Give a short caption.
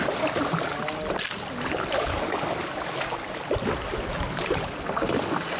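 Double-bladed kayak paddles dipping and splashing in slow river water in irregular strokes.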